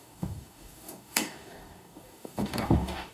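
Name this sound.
furniture assembly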